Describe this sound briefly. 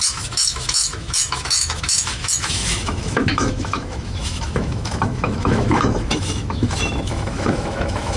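Hand wrench clicking and clinking on the bolts of an exhaust hanger bracket as they are loosened, in quick runs of sharp metallic clicks. Later come scattered metal knocks as the drive shaft is moved.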